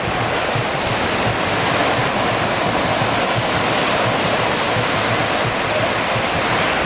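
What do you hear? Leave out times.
Small sea waves breaking and washing up on a sandy beach: a steady rush of surf.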